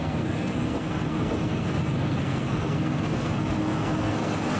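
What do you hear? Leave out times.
Train departing slowly: a DE10 diesel-hydraulic locomotive's engine runs with a steady low hum over the rumble of the carriages.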